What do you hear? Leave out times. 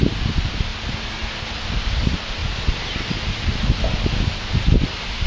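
Wind buffeting the microphone in uneven gusts.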